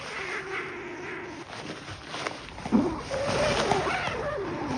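Two kittens play-fighting in shredded toilet paper: the paper rustles and crackles, while a kitten gives long, drawn-out cries, one slowly falling at the start and another rising and falling in the second half.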